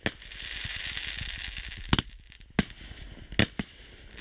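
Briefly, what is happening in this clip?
Consumer aerial fireworks going off.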